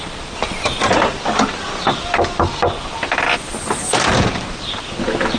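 A string of irregular knocks and clicks, the loudest about four seconds in.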